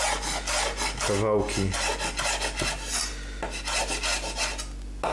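Chef's knife chopping spring onions on a wooden cutting board: a quick run of crisp chops of the blade through the stalks onto the board, thinning out in the second half, then one sharper knock near the end.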